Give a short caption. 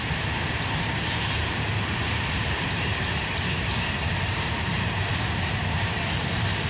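CSX mixed freight train cars rolling past: a steady rumble and clatter of steel wheels on rail.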